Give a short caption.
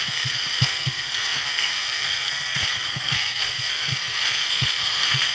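A sled sliding down a snowy slope: a steady hiss and scrape of snow.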